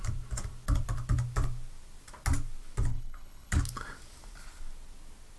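Typing on a computer keyboard: a run of irregular keystrokes, dense at first and then sparser.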